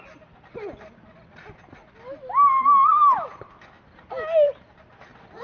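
High-pitched squeals and calls from young children: a few short cries, then one longer, loudest squeal about two and a half seconds in, and a shorter one near the end.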